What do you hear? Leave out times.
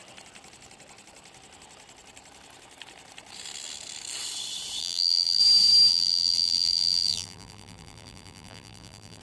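Schoenner 160/1 vertical live-steam model engine running, ticking quietly and steadily.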